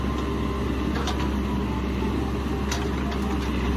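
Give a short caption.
Caterpillar 416F backhoe loader's diesel engine running steadily as the machine digs, with a few faint clicks.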